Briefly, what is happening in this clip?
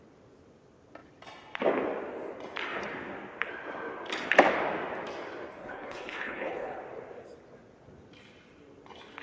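Billiard balls clacking on nearby tables in a large hall: about a dozen sharp knocks at irregular intervals, each with a short echo. Faint voices underneath.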